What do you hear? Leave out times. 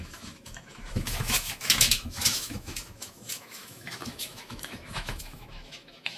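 Two Cavalier King Charles spaniel puppies playing, their paws and claws scrabbling and clicking on a rug and tile floor in irregular scuffles.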